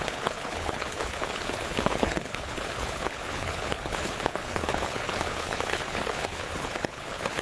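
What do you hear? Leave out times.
Heavy rain falling steadily, a dense hiss scattered with the ticks of individual drops striking close by.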